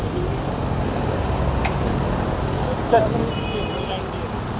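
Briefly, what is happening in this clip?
Steady low rumble of motorcycle engines idling, with faint voices of people talking in the background.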